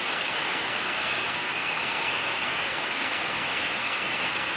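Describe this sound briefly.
Heavy rain falling steadily, an even, unbroken wash of sound with no let-up.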